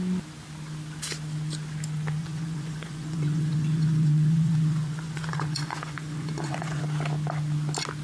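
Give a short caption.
Rustles and scattered clicks of a soft plastic water-filter pouch and bottle being handled.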